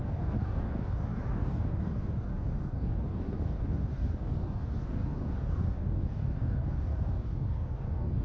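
Steady road noise and wind noise from a car driving along, a continuous low rumble with a hiss above it.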